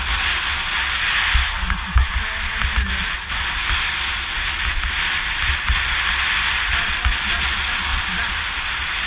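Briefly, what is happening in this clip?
Skis sliding and scraping over packed snow.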